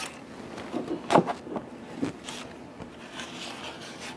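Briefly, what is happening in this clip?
Orange plastic drafting templates being moved about and set down on paper on a tabletop: scattered light clicks and paper rustles.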